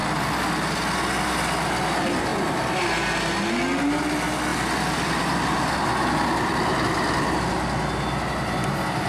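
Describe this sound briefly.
Hyundai Robex crawler excavator's diesel engine running steadily, with a hydraulic whine.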